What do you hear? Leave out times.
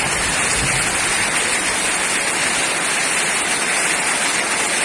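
Heavy rain falling steadily: a dense, even hiss that does not let up.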